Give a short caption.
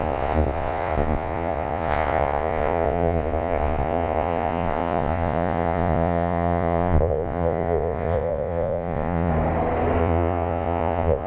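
Engines of 4x4 off-road vehicles running at low speed as they drive one after another along a dirt track.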